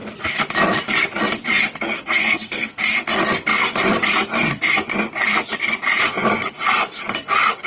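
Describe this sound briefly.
Steel chisel shaving a wooden masher turning on a traditional bow lathe.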